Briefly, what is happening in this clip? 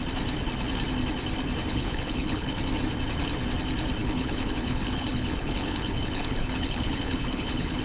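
K'nex solar-powered four-cylinder model engine running steadily: a rapid, even clicking and rattling of its plastic rods, connectors and cranks over a steady hum.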